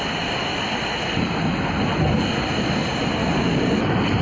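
Steady, loud rush of water and air on a water coaster slide.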